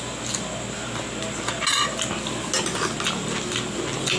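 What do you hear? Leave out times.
Metal spoon clinking and scraping against a plate while scooping food.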